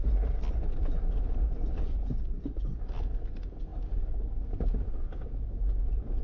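Jeep crawling up a rocky trail: a steady low engine and road rumble with frequent short knocks and crunches of tyres over loose rock.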